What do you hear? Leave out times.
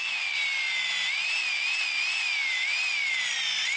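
Electric hand drill boring through a sheet-metal bracket: a loud, high screech from the bit cutting the metal, wavering up and down in pitch as the pressure changes.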